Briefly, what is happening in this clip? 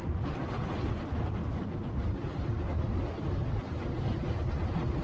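Running noise inside a Shinkansen bullet-train carriage at speed: a steady low rumble with a constant hum.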